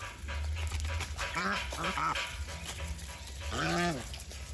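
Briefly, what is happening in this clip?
Domestic geese honking on and off.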